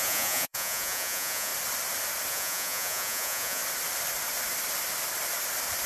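Steady rush of a waterfall running with really good flow. The sound is broken once, about half a second in, by a split-second dropout.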